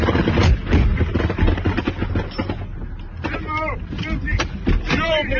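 Two sharp gunshots about half a second in, a quarter second apart, and another near the end, over the steady low rumble of a vehicle engine; men's voices break in during the second half.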